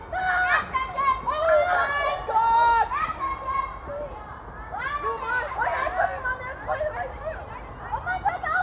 After school playground
Kids playing after school is one of Berlins most characteristic sounds.